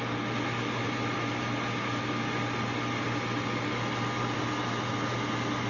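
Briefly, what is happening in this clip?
GE Potscrubber 970 dishwasher running early in its cycle as it fills: a steady motor hum with an even hiss of water coming in.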